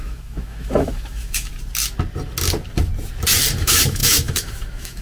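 Socket ratchet clicking in short strokes while undoing the fasteners that hold a VW Beetle wiper motor to its frame. A few single clicks come first, then a quick run of ratcheting strokes a couple of seconds in.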